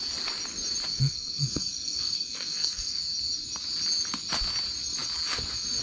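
Night insects calling in a steady, high-pitched chorus, with a few soft clicks and taps scattered through it.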